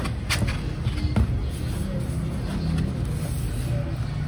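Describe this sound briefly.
Metal knocks and clinks as a motorcycle exhaust link pipe is worked by hand into the inlet of a Leo Vince LV One Evo muffler.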